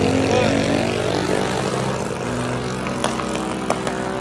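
Small engine of a mini bike or similar small vehicle running steadily, fading as it moves away, with two sharp clicks a little after three seconds in.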